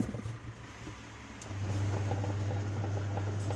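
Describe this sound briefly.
Washing machine's wash motor running the pulsator through a newly fitted gearbox, with a steady motor hum and churning whir.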